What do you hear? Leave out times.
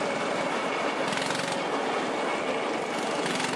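Go-kart engines running at speed, loud and steady, heard from on board a moving kart, with a faint engine note that rises and falls as the karts speed up and slow for the corners.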